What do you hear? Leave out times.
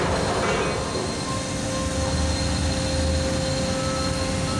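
Holz-Her Cosmec Conquest 510 CNC router running with its vacuum pumps.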